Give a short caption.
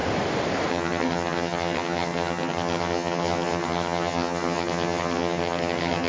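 River rapids rushing over rocks: steady white-water noise.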